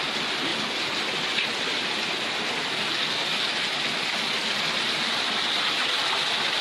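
Steady rush of water from a rocky forest stream and a small waterfall spilling over stone, even and unbroken.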